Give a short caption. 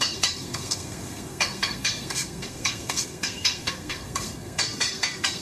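A flat metal spatula chops and scrapes egg and shami kabab mix on a large flat steel tawa griddle over a steady sizzle of frying.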